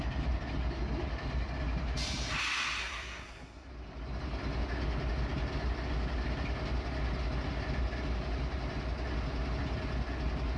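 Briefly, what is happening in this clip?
GE ES44AC diesel-electric locomotive's V12 GEVO engine idling with a steady low rumble.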